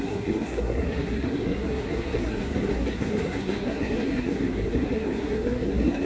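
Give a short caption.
A long freight train's cars rolling past at close range, wheels rumbling and clattering over the rail joints.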